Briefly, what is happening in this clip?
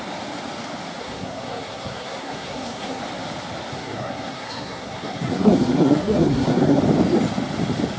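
Steady rushing of water churned by the S.S. Badger's propeller wash as the ferry backs into its slip.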